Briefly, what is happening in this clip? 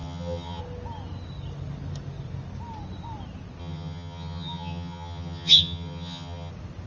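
Inca doves and Eurasian collared doves calling.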